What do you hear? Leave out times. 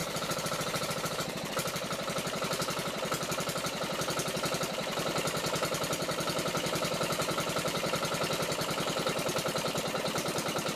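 Nigata NGT5 diesel generator being started: a few clicks.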